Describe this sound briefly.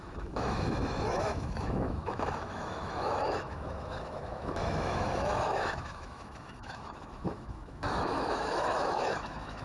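Electric RC truck driven hard on concrete: its motor whine rises and falls in several bursts of acceleration, over the rush of tyres on the rough surface, with an occasional sharp knock.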